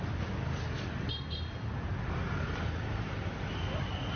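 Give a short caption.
Street market ambience dominated by a steady low rumble of road traffic.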